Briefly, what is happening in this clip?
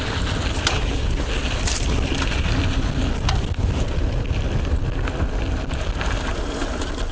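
Mountain bike riding fast downhill on a dirt trail, heard from a chest-mounted action camera: a steady loud rush of wind on the microphone and tyres on dirt, with scattered clicks and rattles from the bike.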